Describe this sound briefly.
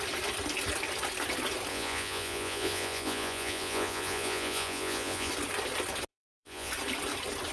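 Several thin streams of water pouring from pipes into a koi pond, splashing steadily onto the surface.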